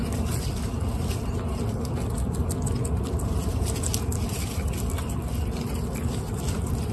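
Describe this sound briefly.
Guinea pigs crunching dry pellets from steel bowls: a steady run of small crunches and clicks.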